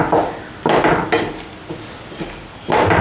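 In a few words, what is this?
stirring pan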